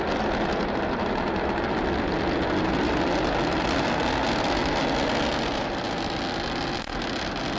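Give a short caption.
Starship SN9's three Raptor rocket engines firing during ascent.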